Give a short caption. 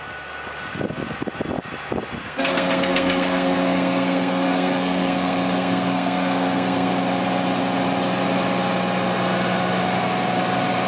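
Self-propelled straddle harvester working over a row of olive trees, its engine and machinery running loud and steady with a constant hum.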